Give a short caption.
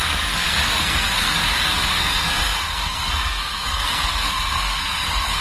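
A 2017 Chevy Bolt EV driven hard on an autocross course: heavy wind buffeting on an outside-mounted microphone and tyre roar.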